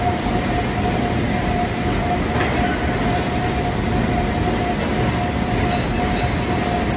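Steady gym room noise: an even rumble with a faint steady whine running through it, and a few faint clicks.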